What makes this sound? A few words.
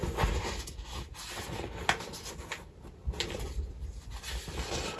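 rustling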